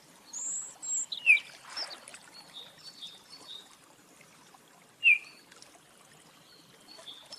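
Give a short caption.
Several small birds calling and singing: high whistled glides and quick trills of short notes.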